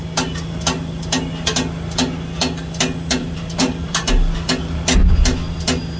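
Electric oven running with a steady low hum while its mechanical timer ticks evenly, about three times a second. One dull thump about five seconds in.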